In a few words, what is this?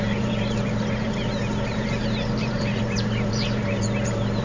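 bird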